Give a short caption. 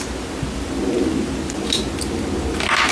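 Plastic packaging crinkling as a power cord and bubble-wrapped adapter are handled out of their box.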